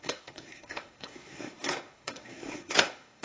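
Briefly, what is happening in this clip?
A nitro RC engine's recoil pull starter, held in the hand off the engine, having its cord pulled out and let back in: about half a dozen short rasping zips of cord running through the housing, spaced irregularly.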